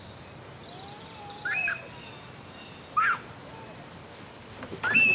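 A girl's distant cries, three short calls that get louder each time, the last one held for about half a second, over a steady high buzz of insects.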